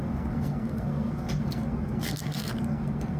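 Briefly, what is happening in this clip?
Steady low hum.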